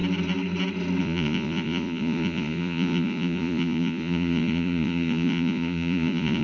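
Quadcopter drone's electric motors and propellers running steadily as it hovers, picked up by the camera on the drone itself. It gives a loud, even buzzing hum whose pitch wavers slightly.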